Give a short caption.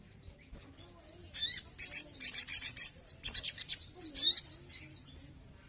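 A male sunbird singing: high-pitched, rapid chirps and twittering trills in repeated bursts, with short pauses between them.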